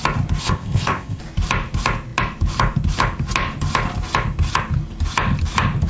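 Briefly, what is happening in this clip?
Chef's knife slicing an English cucumber into rounds on a plastic cutting board.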